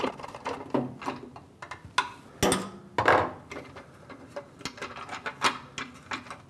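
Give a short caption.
Screwdriver clicking and the plastic front housing of a drill press rattling and scraping as its screws are backed out and it is pulled off.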